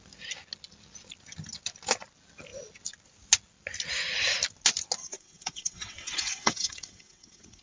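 Open wood fire crackling, with scattered small ticks and three sharp pops, the loudest about four and a half seconds in.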